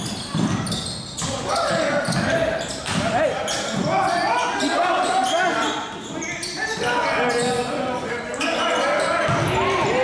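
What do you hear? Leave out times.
Basketball game sound in a gymnasium: the ball bouncing on the hardwood court amid many short impacts, with players' voices calling out, all echoing in the large hall.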